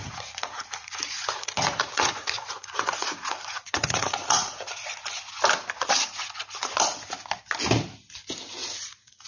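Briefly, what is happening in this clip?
Thin plastic wrapping crinkling and rustling as phone packaging is handled and unwrapped by hand. There are a few soft knocks of cardboard box parts. The sound comes in bursts.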